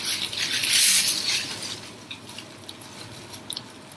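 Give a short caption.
Scissors cutting through a thin plastic shopping bag.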